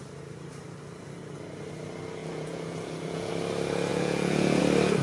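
Engine of a passing motor vehicle, growing louder to a peak about four and a half seconds in and starting to fade near the end.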